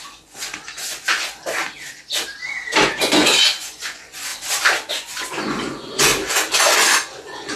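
Scattered light knocks and clicks of a fork or spoon against a plastic plate while a toddler eats, the loudest clusters about three seconds in and again near the end.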